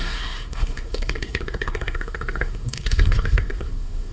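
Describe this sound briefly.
Close-miked ASMR mouth sounds: wet clicks and smacks with breathy, wordless whispering, including a run of rapid ticking clicks.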